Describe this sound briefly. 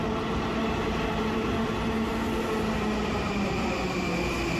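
Long Island Rail Road electric train pulling in along an underground station platform.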